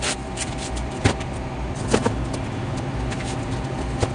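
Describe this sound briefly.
Cardboard boxes being handled and stacked, with scattered knocks, thumps and scrapes as they are set down, over a steady machine hum from stockroom refrigeration.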